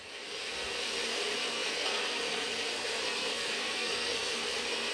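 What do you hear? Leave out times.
NutriBullet personal blender running steadily as it blends a liquid shake mix with no ice yet.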